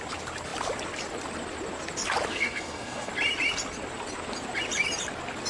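Gentle trickling and lapping of slow river water, with a few short bird chirps scattered through and one quick falling call about halfway.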